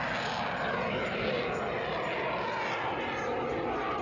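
Jet Waco biplane in a steep climb overhead, its R-985 radial engine and underslung CJ610 turbojet making one steady, loud rush of engine noise.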